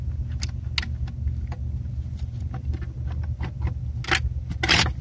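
Metal parts inside a GM 6T45 automatic transmission case clicking and clinking as they are worked loose by hand, with a louder clatter about four and a half seconds in.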